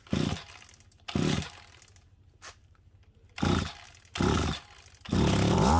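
Small two-stroke engine of a Shindaiwa backpack pole saw being pull-started: four short bursts of cranking from the recoil starter cord, then it catches about five seconds in and runs, its pitch rising and falling with blips of throttle.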